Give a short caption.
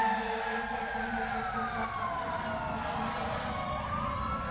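Fire engine sirens.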